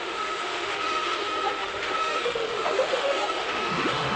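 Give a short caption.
Rushing, bubbling water that grows louder, with a steady high whine throughout.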